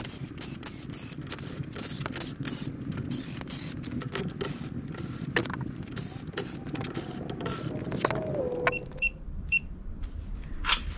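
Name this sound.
bolts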